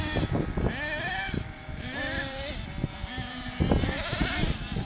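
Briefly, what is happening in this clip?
Small engine of a radio-controlled monster truck revving up and down again and again, with short rising and falling whines as it drives over a dirt track.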